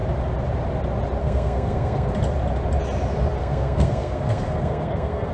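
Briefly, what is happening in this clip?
Scania N94UD double-decker bus heard from inside while it cruises at steady speed: engine and road rumble with a steady whine.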